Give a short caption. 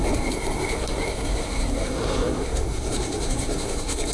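Caran d'Ache Luminance coloured pencil in moss green shading on paper: steady scratchy strokes in short runs.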